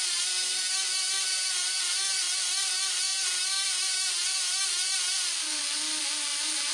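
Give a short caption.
Cox .010 Tee Dee, a tiny two-stroke glow-plug model airplane engine, running flat out with its propeller: a loud, steady, high-pitched buzzing whine.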